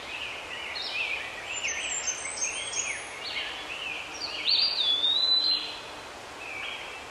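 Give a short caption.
Forest birdsong: several birds chirping and whistling, with one bird's swooping whistle recurring a few times, over a faint steady background hiss.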